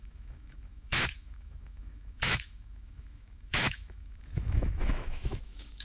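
Four short, sharp bursts right at a binaural dummy-ear microphone, evenly spaced about 1.3 seconds apart, followed about a second later by a second of soft rustling and handling.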